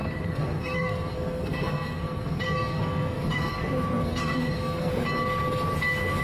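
Steam locomotive's bell ringing in a steady rhythm, a clear ringing tone struck a little faster than once a second as the engine approaches, over a continuous low rumble.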